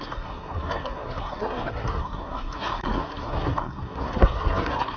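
River water rushing and lapping close by, an uneven splashy wash around a wading angler.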